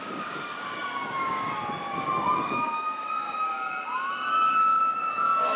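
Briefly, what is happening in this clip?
Fire engine sirens wailing, several pitches sliding up and down past each other, among them the truck's Q mechanical siren.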